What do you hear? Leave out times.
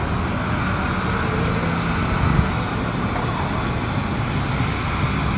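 Diesel engine of heavy earthmoving machinery running steadily.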